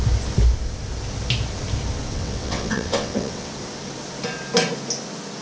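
Fritters frying in a pan of hot oil, a steady sizzle. A heavy knock right at the start as the bowl of batter is set down on the wooden counter, then sharp metal clinks as a mesh splatter screen is handled and laid over the pan.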